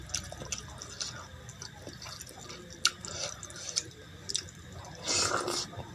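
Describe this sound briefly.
Fingers mixing rice into runny dal on a steel plate, making wet squelching sounds with many small irregular clicks.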